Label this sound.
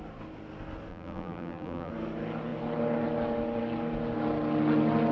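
propeller airplane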